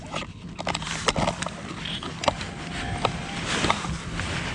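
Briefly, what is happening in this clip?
Scattered clicks and knocks of a baitcasting reel and tackle being handled in a kayak, over a steady low hum and water noise.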